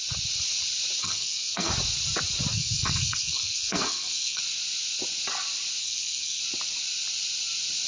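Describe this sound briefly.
Steady high-pitched drone of insects, with a few scattered light knocks and scuffs on stony ground.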